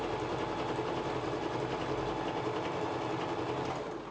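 Home sewing machine running steadily at an even speed, stitching two strips of nylon fabric together; it stops about four seconds in.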